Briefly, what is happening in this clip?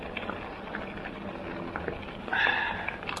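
Electric mountain bike rolling over a loose gravel trail: tyres crunching on gravel, with many small clicks and rattles from the stones and the bike.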